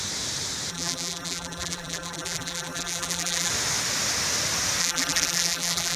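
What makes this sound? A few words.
stream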